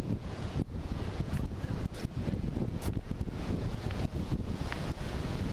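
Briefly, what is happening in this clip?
Wind buffeting the camera's microphone in a loud, fluttering rumble, with ocean surf washing in behind it.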